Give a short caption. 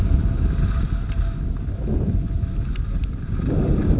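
Wind buffeting the microphone of a camera moving fast down a groomed ski slope, a steady low rumble.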